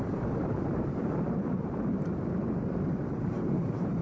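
Steady rumble of a motorcycle on the move, with wind on the microphone.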